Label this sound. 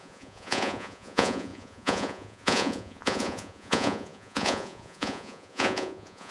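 knocking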